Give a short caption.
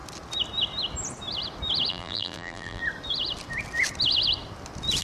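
Small birds chirping over a steady hiss of outdoor background noise, their short high chirps coming in quick runs throughout.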